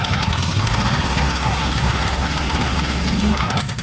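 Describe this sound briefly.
A VW 1200cc 40 hp air-cooled flat-four engine running and being revved, its pitch rising and falling several times, with a knock that the owner says definitely sounds like a rod knock.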